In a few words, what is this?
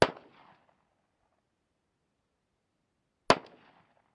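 pistol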